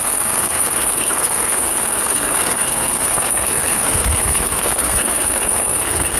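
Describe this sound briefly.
Steady rain falling in a forest, with an insect chirping in a fast, even rhythm throughout.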